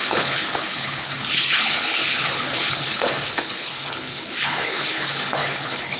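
Rice and urad dal batter sizzling as it is poured into the hot, oiled cavities of an appe pan. The hiss swells several times as each cavity is filled, with a few light clicks through it.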